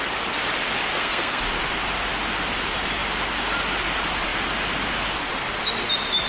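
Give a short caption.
Creek water flowing over rocks: a steady, even rushing hiss.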